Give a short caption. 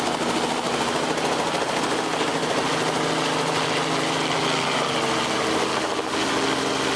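Robinson R44 helicopter running at flight rotor speed, its rotor beat and piston engine loud and steady, as it lifts off the lawn and flies overhead.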